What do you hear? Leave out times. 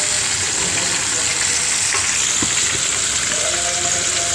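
Flour-coated chicken pieces frying in hot oil in a pan.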